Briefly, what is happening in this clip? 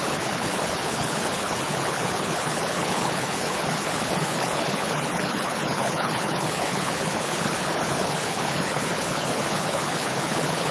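Small mountain creek running over rocks: a steady rush of water.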